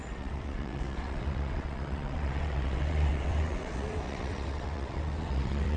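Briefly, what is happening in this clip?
A steady, deep rumbling noise with a hiss over it. It fades in and grows a little louder, with a few faint high chirps on top.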